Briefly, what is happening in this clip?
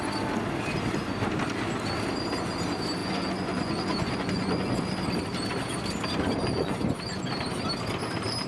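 Caterpillar 953C track loader travelling over dirt, its diesel engine running steadily while the steel tracks clank and give a high squeal that comes and goes.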